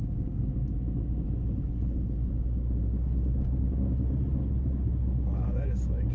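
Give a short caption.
Inside the cabin of a 2001 Saab 9-5 Aero on the move: its turbocharged four-cylinder engine running under a steady road and tyre rumble, with a few short knocks.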